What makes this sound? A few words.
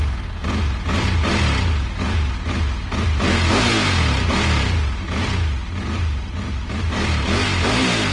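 motorcycle engine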